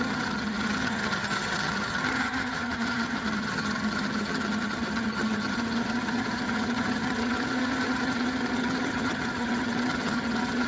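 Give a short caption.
Eachine Wizard X220 racing quadcopter's four brushless motors and propellers whining steadily in flight, heard close up from a camera on the quad, with a hiss of rushing air.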